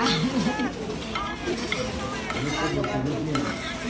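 Restaurant dining noise: background voices of diners with a few short clinks of utensils against bowls and plates.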